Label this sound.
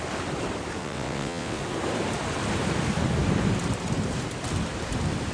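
ocean waves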